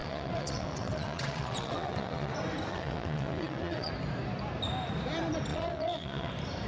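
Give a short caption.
A basketball bouncing on a hardwood gym floor as it is dribbled up the court, with repeated short knocks, under indistinct voices of players and onlookers echoing in a large hall.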